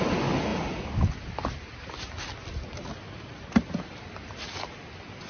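Creek water rushing and splashing into a plastic basin held down in the stream, dying away about a second in. A few short knocks follow against a quieter background.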